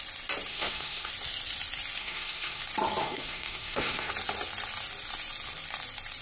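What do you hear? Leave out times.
Baby potatoes sizzling in hot mustard oil in a nonstick kadai, a steady frying hiss. Several sharp knocks of a plastic spatula against the pan as the potatoes are scooped out.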